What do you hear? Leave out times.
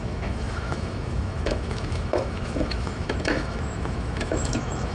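Tomato pieces tipped into an empty plastic food processor bowl from a glass dish.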